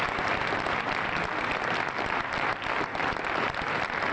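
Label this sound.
applause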